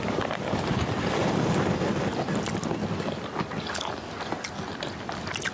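Wind rumbling on the microphone outdoors, a steady noise with scattered small clicks and ticks over it.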